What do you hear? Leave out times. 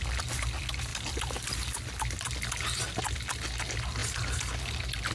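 Close-up chewing and lip-smacking of a person eating with an open mouth.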